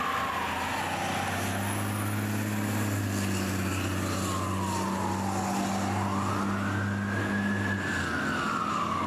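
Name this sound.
siren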